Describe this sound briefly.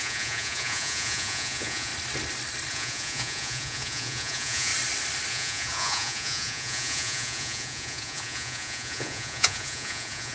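Chicken karahi sizzling in a karahi pan while yogurt is stirred into it with a spatula. A few sharp clicks of the spatula against the pan.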